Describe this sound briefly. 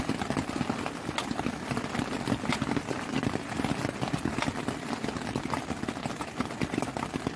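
Kitchen knife chopping vegetables on a wooden cutting board: irregular sharp taps of the blade striking the board, some in quick runs, over a steady hiss of rain.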